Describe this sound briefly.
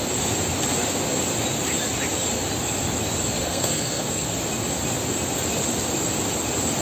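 Steady high-pitched insect chorus, crickets, running unbroken at low level.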